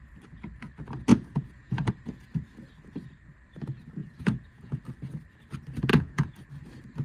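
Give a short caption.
Plastic cowl trim panel of a 2014 Honda CR-V being handled and worked into place at the base of the windshield: irregular plastic clacks and knocks.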